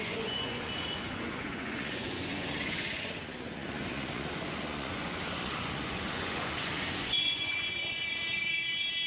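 Busy street traffic: cars and motor vehicles passing with steady road noise. Near the end a steady high-pitched whine starts and holds.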